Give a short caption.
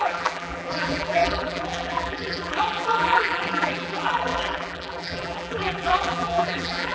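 Basketball game in a school gym: players and spectators calling out over a ball bouncing on the hardwood.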